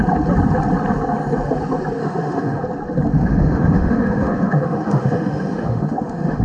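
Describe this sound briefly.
Muffled underwater sound picked up by a camera in its housing on a dive: a steady rushing noise.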